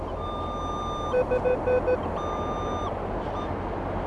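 Minelab Equinox 800 metal detector sounding target tones as the coil sweeps a small target: a held high beep twice, with a quick run of short lower beeps between, over a steady hiss. The target reads about 10 to 12, which the detectorist takes for stainless steel.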